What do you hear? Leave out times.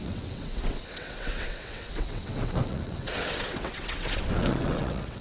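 Footsteps shuffling through dry leaf litter on a forest floor.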